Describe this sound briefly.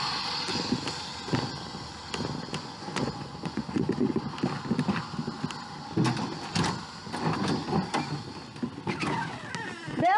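A car door unlatching with a sharp click.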